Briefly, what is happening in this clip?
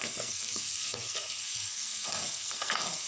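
Minced meat and onion frying in a pan with a steady sizzle. A few sharp clicks and knocks of utensils against the pan.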